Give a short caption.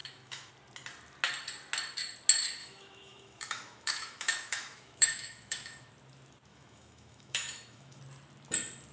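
A metal spoon clinking and scraping against a ceramic bowl in an irregular run of sharp taps, some with a brief high ring, as whipped cream is scraped out of the bowl.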